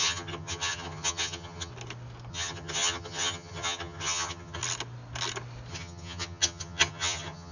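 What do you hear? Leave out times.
Socket ratchet wrench clicking in short runs of rapid clicks with brief pauses, as a rack bolt on a motorcycle is run in by hand.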